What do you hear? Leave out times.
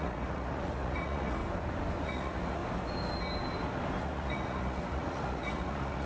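NJ Transit commuter train's coaches rolling slowly past as the train pulls out, a steady rumble with a hum and faint regular clicks of the wheels over the track.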